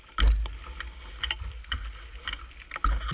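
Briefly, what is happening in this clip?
Uneven low rumble and knocks on a mountain biker's camera microphone as the bike stops and moves off.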